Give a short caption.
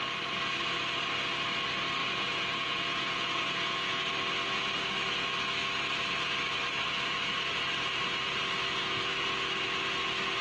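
A large sawmill band saw running steadily: a constant machine drone with a few steady whining tones.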